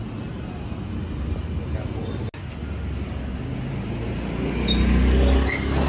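Petrol engine of a Takyo TK65 branch chipper running steadily with a low hum, growing louder about four and a half seconds in.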